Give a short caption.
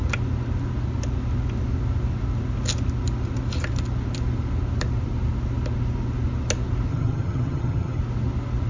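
Irregular light metallic clicks of a hook pick setting the pin tumblers of an American Lock 5200 padlock, with a pry-bar tension wrench in the keyway, over a steady low hum.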